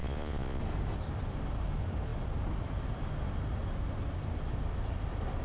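Steady low rumble of a large vehicle running.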